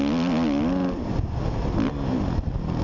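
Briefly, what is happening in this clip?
Suzuki RM-Z450 four-stroke single-cylinder motocross bike ridden hard, its engine revving up and dropping back over and over as the rider works the throttle and gears, heard close up from the rider's helmet.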